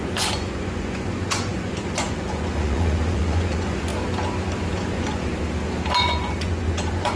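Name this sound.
torque wrench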